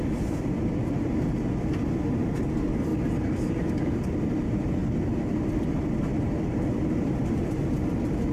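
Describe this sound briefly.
Steady engine and airflow noise inside the cabin of an Airbus A321 with CFM56-5B turbofan engines, heard at a window beside the engine while the airliner descends on approach. The drone is low and even, with no change in thrust.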